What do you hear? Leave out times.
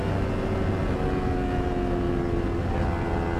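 Kawasaki Z250 motorcycle's parallel-twin engine running under way, heard from the rider's camera with wind rushing over the microphone.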